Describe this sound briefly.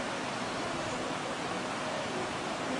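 Steady rushing air noise from an electric fan blowing over the cooking area, set running to cool the khoya mixture.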